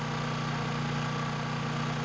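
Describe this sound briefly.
Steady low mechanical drone over a constant hiss, with no change in pitch or level.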